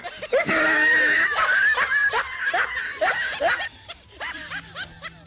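A quick run of short laughs, loud for the first four seconds and then fading to a few quieter ones.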